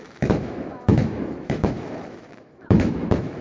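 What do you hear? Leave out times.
A fireworks display going off in rapid succession: dense, repeated sharp bangs and crackling bursts, with people's voices in between.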